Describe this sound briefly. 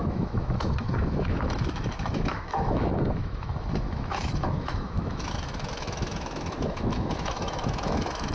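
Cannondale mountain bike rolling over a dirt and gravel path, with irregular clicks and rattles from the bike over the rough surface.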